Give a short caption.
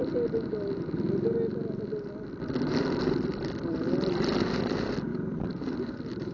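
Congested street traffic: motorcycle and car engines running and idling at crawling speed.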